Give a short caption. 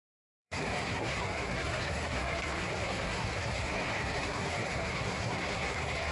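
Shallow stream rushing and babbling over stones, a steady flow of water that starts after a brief silent gap.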